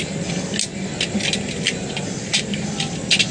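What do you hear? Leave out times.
Irregular light clicks and small metallic ticks as pliers work on an opened Hubsan Zino LiPo battery pack's circuit board and casing, over a steady low hum.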